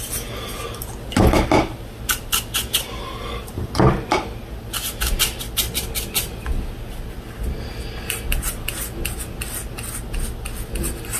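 Painting tools handled on a foam plate: a wide flat paintbrush and a plastic paint palette knock twice, sharply, about one and a half and three and a half seconds in, then make runs of small quick clicks and scratches.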